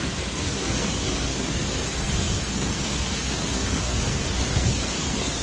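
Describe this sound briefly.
Waterfall plunging into a rock pool.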